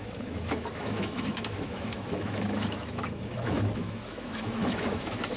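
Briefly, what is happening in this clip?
A freshly landed small mahi-mahi flapping and slapping against the fiberglass floor of a small boat: a fast, irregular patter of sharp knocks over a steady low rumble.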